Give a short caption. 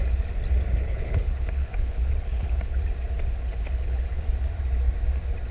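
Underwater ambience picked up by a submerged camera: a steady low rumble with scattered faint clicks and a few brief soft hisses.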